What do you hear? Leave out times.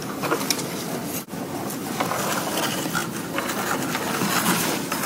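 A cat's paws pattering and scuffing on a hardwood floor, with a few light taps and scrapes as it bats at a cardboard tube.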